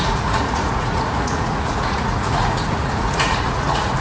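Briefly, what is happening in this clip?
Rain falling steadily: an even patter of many drops.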